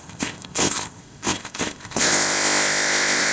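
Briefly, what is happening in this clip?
A small glow-fuel nitro engine of an RC monster truck being pull-started with a rapid series of recoil pulls.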